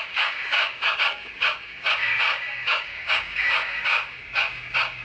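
Sn3 brass model steam locomotive's onboard sound system playing steam exhaust chuffs, sharp hissing strokes about four a second, as the engine runs slowly along the track.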